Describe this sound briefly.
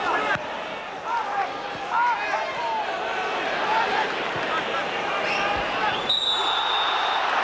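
Football stadium crowd.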